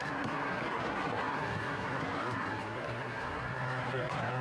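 A car engine running close by, with a steady low hum that swells near the end; the general noise of traffic rises about a second in.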